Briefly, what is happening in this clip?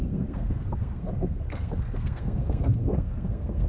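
Wind buffeting the camera microphone.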